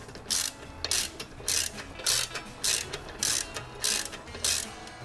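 Socket ratchet wrench clicking in an even rhythm, about nine strokes at roughly one and a half a second, as the torque converter bolts are run in through the flexplate.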